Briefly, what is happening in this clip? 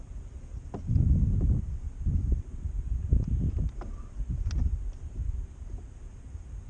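Irregular low thumps and knocks of gear being handled against a plastic fishing kayak.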